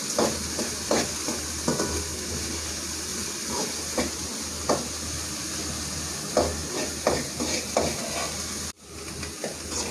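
Chopped onions sizzling in hot oil in a metal kadai, with a spoon scraping across the pan as they are stirred, a stroke every second or so. The sound cuts out for an instant about eight and a half seconds in, then the sizzling and stirring go on.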